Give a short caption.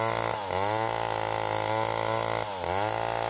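Stihl chainsaw's two-stroke engine running at high revs while cutting through timber.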